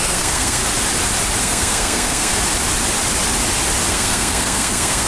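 A waterfall of about 40 m dropping into a pool: a huge, steady rush of falling water with no break.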